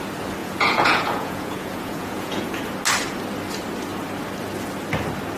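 Kitchen handling sounds over a steady background hum: a short scraping rustle about a second in, a single sharp clink about three seconds in, and a light tap near the end.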